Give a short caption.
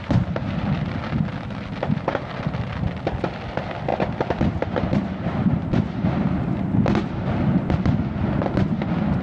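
Fireworks display.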